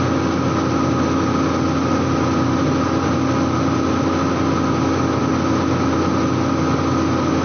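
Steady hum and hiss with several held tones, even throughout; no cue or ball strikes stand out.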